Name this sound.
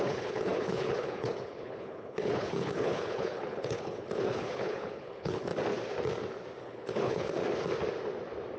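fireworks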